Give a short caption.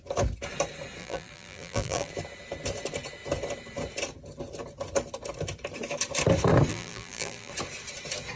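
Metal parts of a rotary phone's dial mechanism being worked loose by hand and with pliers as its spring is released: scattered light clicks, scrapes and rattles.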